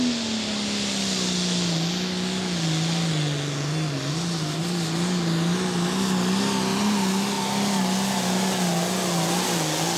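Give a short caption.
Turbocharged diesel engine of an International Harvester Super Pro Farm pulling tractor running at full load through a pull.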